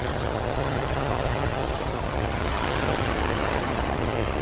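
Ocean surf breaking and washing up the beach, a steady rushing, heard muffled through a GoPro's waterproof housing, with wind rumbling on the microphone, strongest about half a second in.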